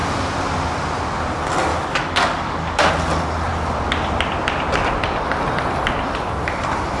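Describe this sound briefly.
Skateboard wheels rolling on concrete, broken at intervals by sharp clacks of the tail popping and the board landing.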